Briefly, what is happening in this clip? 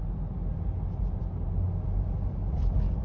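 Steady low rumble of engine and road noise inside the cabin of a moving car.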